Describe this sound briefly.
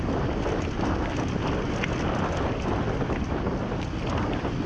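Heavy wind buffeting on the microphone of a mountain bike riding fast downhill on a gravel track. Underneath are the rumble of tyres on gravel and small scattered rattles and ticks from the bike.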